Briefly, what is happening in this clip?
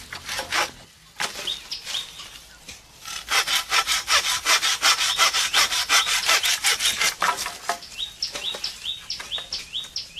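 Hand frame saw cutting through bamboo poles: runs of quick back-and-forth strokes, broken by a few short pauses.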